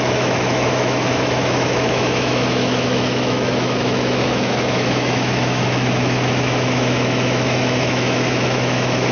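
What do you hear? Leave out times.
Small jump plane's engine and propeller heard from inside the cabin in flight: a steady drone, a constant low hum with a broad rushing noise over it.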